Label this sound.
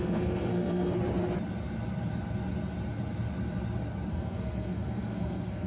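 table saw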